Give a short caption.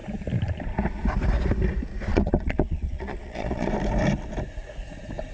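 Underwater.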